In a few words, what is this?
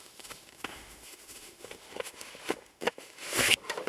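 footsteps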